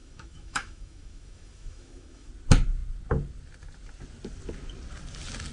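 Metal slide bolt on a wooden door clicking as it is worked, then a sharp bang and a second knock about two and a half seconds in as the door is opened, with a short scraping rustle near the end.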